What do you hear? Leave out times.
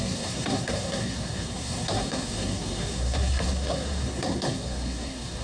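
A metal spatula scraping and clanking against a wok in frequent, irregular strokes as noodles are stir-fried, over the steady sizzle of the hot wok.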